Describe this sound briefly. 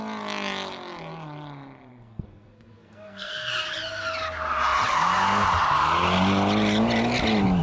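Two hillclimb race cars take a tight hairpin one after the other. Each engine revs hard, its pitch climbing and dropping through gear changes as the car brakes into the bend and accelerates out. There is a brief lull between the two cars.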